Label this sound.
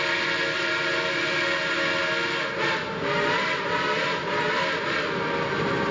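steam locomotive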